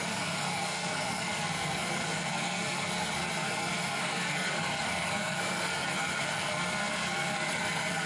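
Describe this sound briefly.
Handheld heat gun running on its high (1200-watt) setting, blowing hot air over the glass face of a CRT picture tube. It is a steady rushing whir with a thin motor whine over it.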